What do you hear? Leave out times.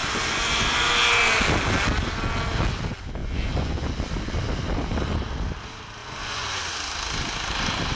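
Twin-engine Hoverstar hovercraft running on its lift engine and thrust propeller, with a loud rush of fan and propeller air.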